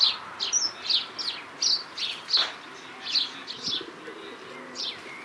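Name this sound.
birds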